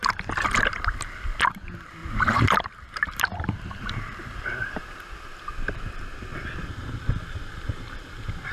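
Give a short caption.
Water splashing and sloshing close to a camera as a swimmer surfaces in a waterfall pool and climbs out onto rock, with sharp knocks and scrapes from the camera bumping against stone.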